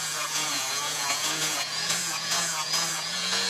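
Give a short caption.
Angle grinder with a sanding disc grinding a wooden axe handle, the wood rasping under the disc.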